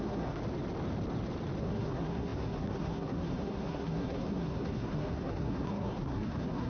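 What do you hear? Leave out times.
AgustaWestland EH-101 Merlin helicopter in a steady hover, its turbine engines and rotor running loudly as heard from inside the cabin at the open door.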